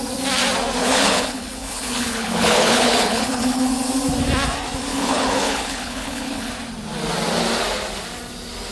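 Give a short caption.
Traxxas Aton quadcopter drone flying.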